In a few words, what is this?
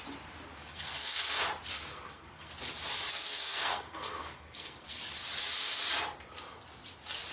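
breathing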